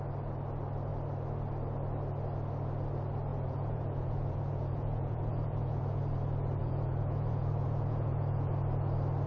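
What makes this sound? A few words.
hum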